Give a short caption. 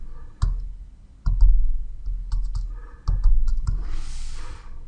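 Typing on a computer keyboard.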